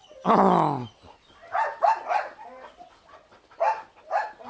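Belgian Malinois barking in short bursts during bite work on a jute bite pillow: one longer bark that falls in pitch near the start, then quick sharp barks at about two seconds in and again at about four.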